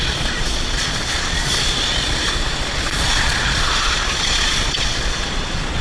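Skis sliding and scraping over snow, a soft uneven hiss with a few faint ticks.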